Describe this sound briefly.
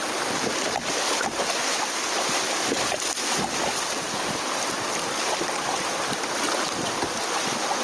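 Steady rush of river whitewater and water splashing against a sit-on-top kayak's bow, with wind buffeting a bow-mounted microphone.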